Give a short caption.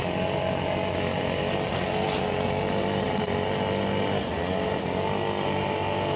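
Steady motor drone, like an engine running without change in pitch.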